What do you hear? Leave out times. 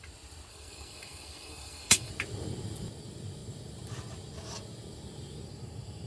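Stainless steel camp cookware clinking and clicking, with water being poured and sloshing into a stainless pot to make a hotpot.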